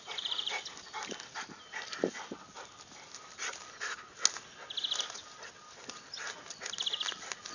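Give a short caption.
Dog digging in loose garden soil with its nose down: irregular scraping and scratching of earth, with sniffs and snuffles as it hunts for an animal underground.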